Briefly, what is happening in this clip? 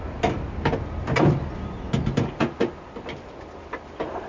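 Scattered clicks and knocks of hand work inside a dishwasher tub as pressed-on stainless steel clips are worked off the heating element.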